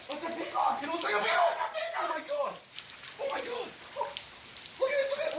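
Rain falling on the water of a swimming pool, a steady hiss, with excited voices over it.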